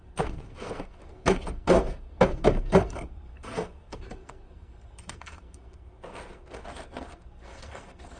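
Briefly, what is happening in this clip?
Thick freezer frost being dug out and squeezed by bare hands.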